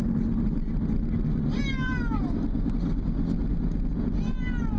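A domestic cat meowing in distress inside a car, long whining calls that slide down in pitch: the tail of one at the start, then two more about three seconds apart, over the steady low rumble of the car.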